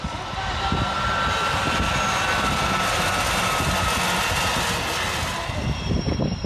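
Northern diesel multiple-unit train passing close by: a rushing rumble that builds, peaks over a few seconds with a faint high whine, and fades as it moves away.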